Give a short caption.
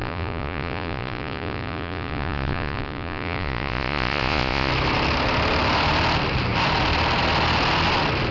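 Aprilia Pegaso 650 single-cylinder motorcycle riding along the road, its engine note steady under loud wind rush on the camera microphone.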